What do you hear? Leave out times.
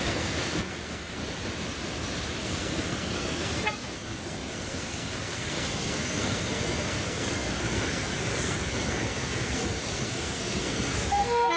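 Freight train hauled by several diesel locomotives approaching and passing close by: the engines run under load and grow louder as the lead units come alongside, with a steady low engine drone and wheel noise on the rails.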